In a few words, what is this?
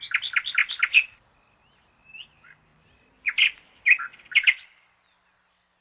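bird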